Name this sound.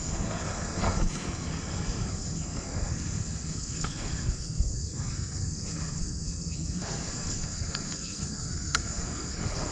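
insects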